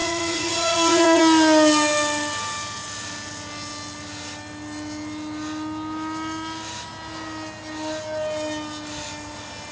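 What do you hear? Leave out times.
Whine of a small RC airplane's propeller driven by a 24-gram electric motor.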